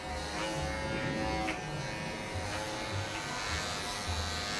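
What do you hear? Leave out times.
Handheld electric pet hair clipper buzzing as it trims a long-haired cat's fur.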